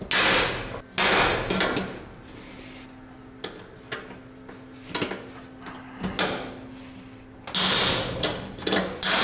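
Loud metallic knocks and clatter from tapping out the knockout in a steel garage door track, in bursts near the start and again near the end, with smaller taps between. It is stubborn metal that takes many blows to free.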